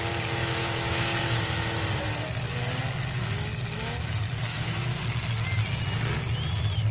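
Demolition derby car engines revving hard over a constant low engine rumble, one held at a steady high pitch that sags and drops off about two and a half seconds in. Scattered calls from spectators follow.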